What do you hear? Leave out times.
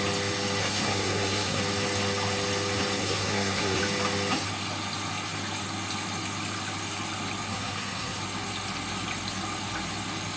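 Indesit front-loading washing machine running with water sounds under a steady low hum.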